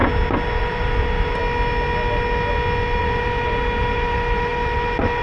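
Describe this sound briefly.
Distant bursts of fire from a Bradley fighting vehicle's 25 mm chain gun.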